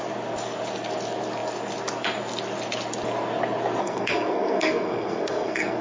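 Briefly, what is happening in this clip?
Kitchen sounds: a wooden spoon scraping wet vegetable batter out of one ceramic bowl into another, with soft squishing and small taps.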